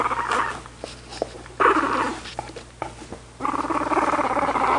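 Two-week-old Australian Labradoodle puppy making baby noises: three bouts of pulsing grunts and whimpers, the last and longest starting about three and a half seconds in.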